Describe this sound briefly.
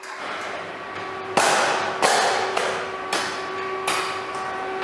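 Butcher's cleaver chopping into a hanging pig carcass.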